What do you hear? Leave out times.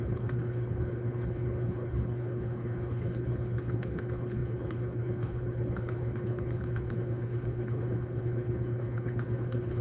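Rat gnawing and chewing hard rodenticide bait pellets.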